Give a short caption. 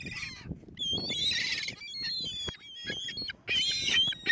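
Gulls calling: a quick series of harsh, overlapping cries from several birds.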